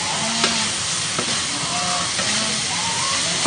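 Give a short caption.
Sliced pig ears sizzling as they fry in a metal wok, stirred with a wooden spatula that knocks lightly against the pan.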